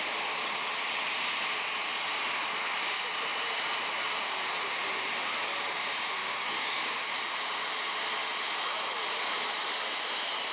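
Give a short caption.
Airbus A350-900's Rolls-Royce Trent XWB turbofans at taxi thrust: a steady jet whine over a broad hiss as the airliner rolls past.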